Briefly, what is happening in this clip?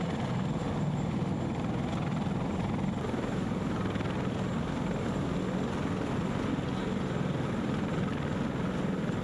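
CH-53 heavy-lift helicopter sitting on the ground with its turbines running and main and tail rotors turning: a loud, steady thrum with a thin high turbine whine above it.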